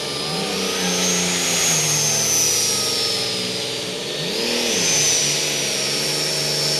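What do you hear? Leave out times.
Competition pulling tractor's engine running at full power down the track, its pitch surging and sagging.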